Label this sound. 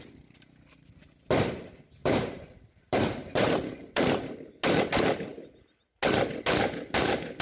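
rifle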